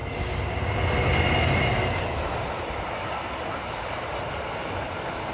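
DB Cargo Class 66 diesel locomotive passing under power, its two-stroke V12 engine loudest about a second or two in, then the steady rolling rumble and clatter of the covered hopper wagons behind it.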